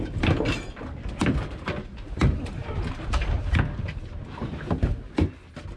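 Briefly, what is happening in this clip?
About a dozen heavy, irregular thumps and slaps on a boat deck as a large Pacific halibut is subdued: the fish thrashing against the deck and being struck with a wooden club.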